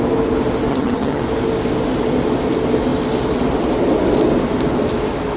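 A steady low background hum, with a few faint soft ticks and rustles from hands handling a plastic-and-sphagnum-moss-wrapped air layer on a bonsai branch.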